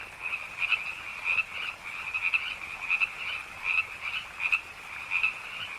Nichols Canyon Rd, Los Angeles, CA, USA - Frogs in Spring
Quiet evening in the Hollywood Hills... aside from the frogs. Tried a few different mic techniques. Binaural turned out the best.